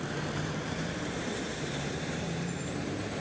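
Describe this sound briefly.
Steady street traffic noise, with the low hum of a large vehicle engine running close by.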